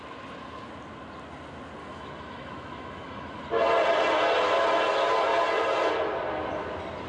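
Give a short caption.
Norfolk Southern GE Dash 9-44CW locomotives approach a grade crossing, their rumble slowly growing.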